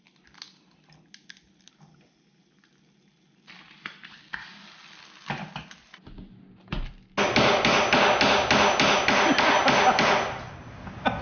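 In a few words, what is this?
hammer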